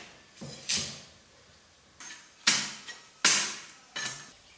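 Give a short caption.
A series of about ten sharp knocks or thuds at uneven intervals, each dying away quickly.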